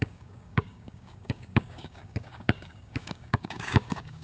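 Basketball dribbled on an outdoor asphalt court: a run of sharp bounces, about two a second, with a louder bounce near the end.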